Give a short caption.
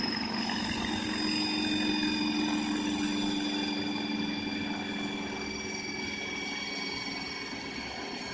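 Radio-controlled electric helicopter spinning down after landing: the motor and rotor drive make a steady whine that slowly falls in pitch as the main rotor slows.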